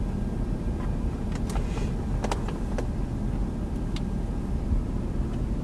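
A few faint, scattered clicks and taps from a USB cable being plugged into a car stereo head unit and a phone being handled, over a low steady hum in the car cabin.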